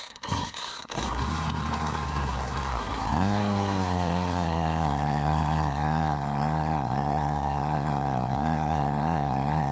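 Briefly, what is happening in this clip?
Ryobi 25cc two-stroke string trimmer pull-started with a few pulls, catching and idling with a wavering pitch.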